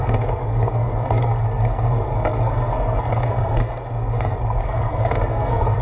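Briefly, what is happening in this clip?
Bicycle tyres rolling on a concrete sidewalk, heard as a steady rumble through a handlebar-mounted camera along with wind on its microphone. A few small knocks come from bumps and joints in the path.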